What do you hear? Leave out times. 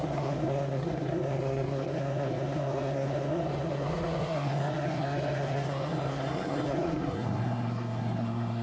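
1977 GMC truck's carbureted engine running steadily on choke just after a cold start, heard from inside the cab.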